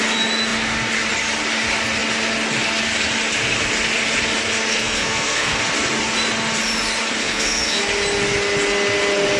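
Steady mechanical hum and hiss of baling-plant machinery running, with a further steady tone joining about seven and a half seconds in.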